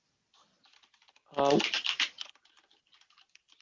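Quick, faint keystrokes on a computer keyboard typing a line of code, in two short runs.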